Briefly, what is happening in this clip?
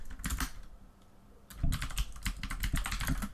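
Typing on a computer keyboard: fast, continuous runs of key clicks, broken by a few brief pauses.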